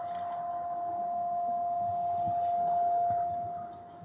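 A steady, high single-pitched ring from the hall's PA system, microphone feedback from the handheld mic. It grows louder and then fades away near the end.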